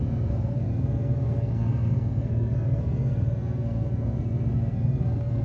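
A steady low machine hum with a few constant tones held above it, even in level throughout. There is a single short click near the end.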